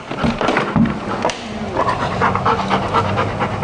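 Dog panting in quick, repeated breaths, with a faint low steady hum coming in behind it about halfway through.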